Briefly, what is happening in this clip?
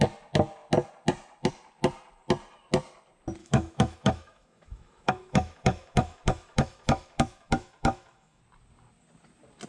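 Claw hammer driving nails through a cedar 2x6 board into a tree trunk.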